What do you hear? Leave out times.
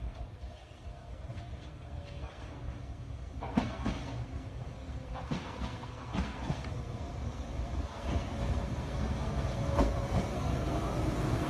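JR West 105 series electric train approaching and running in alongside the platform, its rumble growing louder as it nears, with wheels clacking over rail joints.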